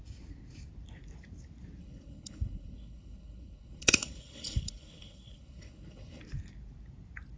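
Steel surgical instruments clicking as a needle driver and forceps are handled during suturing: a few soft clicks, and one sharp metallic click about four seconds in that rings briefly.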